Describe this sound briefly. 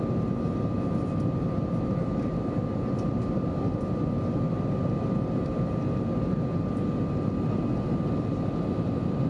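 Steady cabin noise inside an Airbus A320 during the climb after takeoff: the jet engines' low rumble and rushing air, with a thin steady whine running through it.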